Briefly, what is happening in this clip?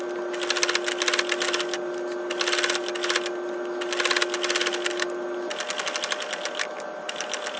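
Electric sewing machine running steadily, sewing through fabric and bias tape: rapid needle clatter over a steady motor hum.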